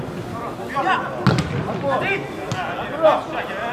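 A football kicked hard at the very start, then a second, louder thud of the ball about one and a half seconds in, with players' shouts on the pitch around them.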